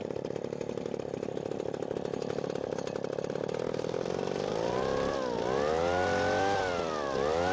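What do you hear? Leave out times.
Vintage Mall chainsaw engine idling.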